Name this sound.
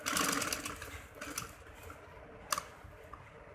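sewing machine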